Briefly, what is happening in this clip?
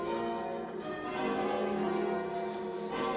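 Church tower bells being change-rung by a band pulling on the ropes: a continuous, steady stream of overlapping bell strikes, heard from the ringing room beneath the bells.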